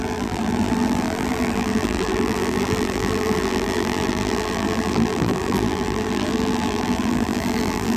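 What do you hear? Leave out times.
JCB 205 NXT tracked excavator's diesel engine running steadily as the arm digs soil.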